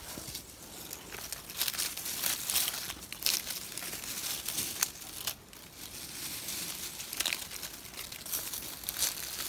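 Dry leaf litter crinkling and crackling under a hand brushing through it, in faint, irregular bursts.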